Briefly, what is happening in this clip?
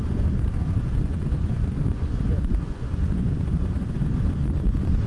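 Wind buffeting the microphone, a loud, uneven low rumble with no siren or engine tone in it.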